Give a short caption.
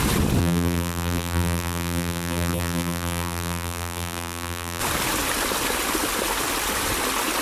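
Small stream running and splashing over rocks, a steady rushing noise, with a gusty low rumble of wind on the microphone.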